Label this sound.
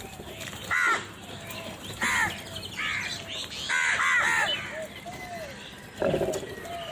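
crow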